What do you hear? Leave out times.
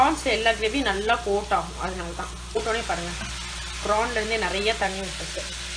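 Marinated prawns sizzling in hot oil in a non-stick frying pan as a slotted wooden spatula stirs and turns them, scraping against the pan with many short pitched squeaks.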